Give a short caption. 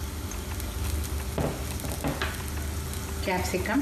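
Batter-coated bread slice frying in a hot oiled nonstick pan: a steady sizzle.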